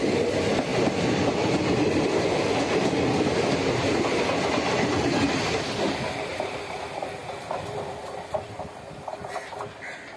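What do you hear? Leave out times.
Passenger coaches of an express train rushing past close by: a loud, steady rumble of wheels on the track.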